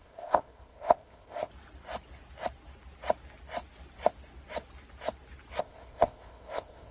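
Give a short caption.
Live snails scrubbed together in water in a bamboo basket.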